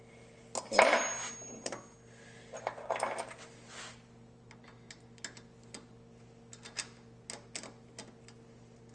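Steel hand tools clinking against the valve train of a Briggs & Stratton Intek V-twin as its valve clearance is set: a wrench and screwdriver knocking on the rocker-arm adjuster and jam nut. There is a louder metallic clatter about half a second in, another around two and a half seconds in, then a run of scattered light clicks.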